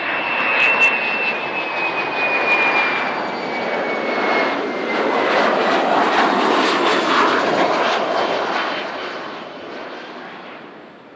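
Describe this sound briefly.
Boeing 737-500 jet airliner with CFM56-3 turbofans flying past low on final approach.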